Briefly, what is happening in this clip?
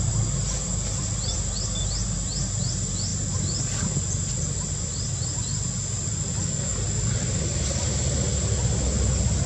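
Insects keep up a steady high-pitched drone over a low background rumble.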